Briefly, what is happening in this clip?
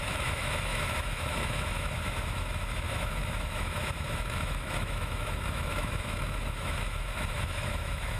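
BMW F650GS Dakar's single-cylinder engine running steadily at road speed, under a constant rush of wind on the camera microphone.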